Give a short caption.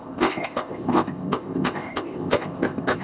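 1906 H.K. Porter compressed-air mine locomotive running.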